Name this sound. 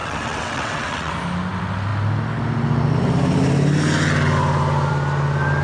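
siren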